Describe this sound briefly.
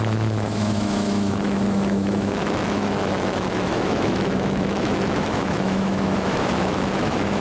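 DJI Phantom quadcopter's motors and propellers running steadily in flight, heard from the onboard camera with a constant rush of wind and prop wash.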